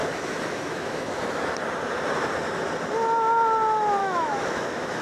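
Steady rush of airflow and wind noise inside a glider cockpit under aerotow. About three seconds in comes a held voice-like note that slides down at the end.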